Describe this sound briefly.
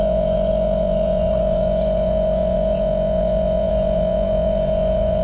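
Hot air rework gun blowing with a steady hum while heating a phone board's metal shield to free it. The hum gets louder.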